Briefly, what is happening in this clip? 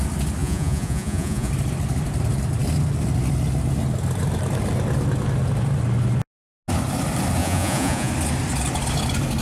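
Classic muscle car engines running at idle and low speed, a steady deep exhaust sound with some light revving.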